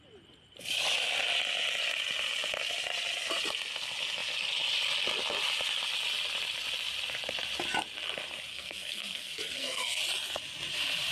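Shelled samuk (freshwater shellfish) meat hitting hot oil in a kadhai, sizzling loudly from about a second in and frying steadily, with scattered clicks of a spatula stirring and scraping the pan.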